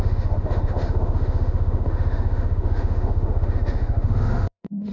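Single-cylinder engine of a Royal Enfield Hunter 350 motorcycle running at low revs with a steady, even exhaust pulse while riding slowly over rough ground. The sound cuts off abruptly near the end.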